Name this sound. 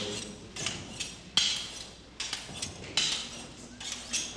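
knocking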